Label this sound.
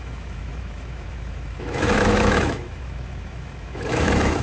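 sewing machine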